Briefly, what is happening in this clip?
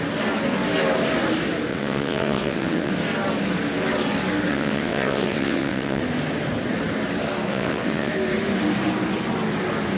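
A field of 410 sprint cars' V8 engines racing around a dirt oval, several engines at once, their pitch rising and falling as the cars pass and go down into and out of the turns.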